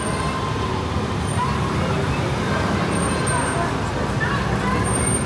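Steady city street traffic, a low engine rumble, with passersby talking faintly.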